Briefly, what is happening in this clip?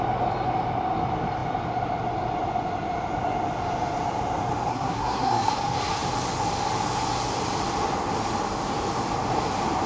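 Kawasaki Nippon Sharyo C751B metro train running, heard from inside the carriage.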